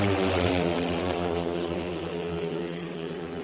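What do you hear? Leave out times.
Speedway motorcycles' 500 cc single-cylinder methanol engines racing at full throttle.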